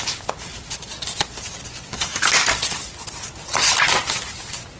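Thick crinkled tea-dyed paper pages and cards of a handmade junk journal rustling as they are turned by hand, with sharper paper flicks about two and a half and four seconds in.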